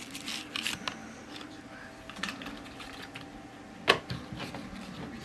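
Phone-case packaging being handled and opened: scattered light clicks and rustles of cardboard and plastic, with a sharper knock a little after three and a half seconds in.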